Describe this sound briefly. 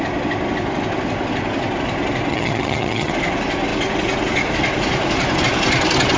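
Class 26 diesel-electric locomotive on the move.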